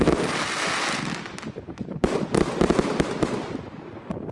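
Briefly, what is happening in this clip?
A 200-shot, 1.2-inch (30 mm) assorted fireworks cake firing.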